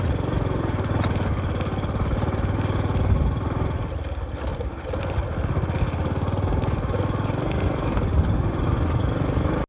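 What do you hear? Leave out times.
Motorcycle engine running steadily as the bike is ridden over a rough, rocky dirt track.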